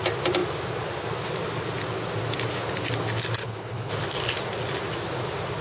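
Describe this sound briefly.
Metal fishing pliers clicking and scraping in short, irregular bursts while working at a deeply swallowed hook in a bass.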